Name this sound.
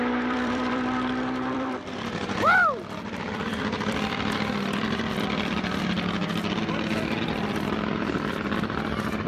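drag motorcycle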